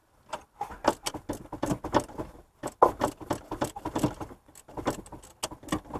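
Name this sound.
ratchet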